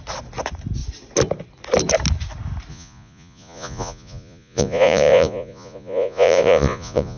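Irregular scrapes and knocks of things being handled against a zero-turn mower, in several bursts: a few sharp clicks early, then longer scraping bursts in the second half.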